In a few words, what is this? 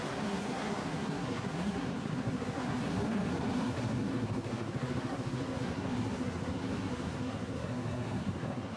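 motorboat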